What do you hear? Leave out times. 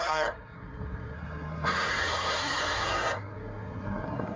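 Lorry air horns sounding one after another.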